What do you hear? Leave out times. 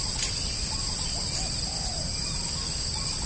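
Steady high-pitched drone of insects.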